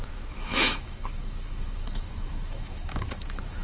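A few light computer mouse and keyboard clicks, around the middle and again near the end, with a short breath about a second in, over a low steady hum.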